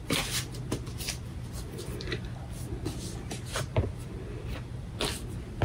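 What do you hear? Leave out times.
Deck of cards being shuffled and handled in the hands: faint, scattered papery flicks and rustles.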